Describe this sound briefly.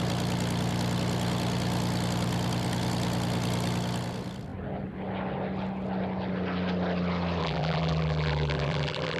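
Yakovlev Yak-3 fighter's V-12 piston engine and propeller in flight.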